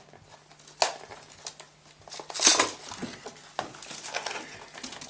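Chestnut splints being handled and woven into a basket: irregular rustles, scrapes and sharp clicks of wood on wood, the loudest a scrape about two and a half seconds in.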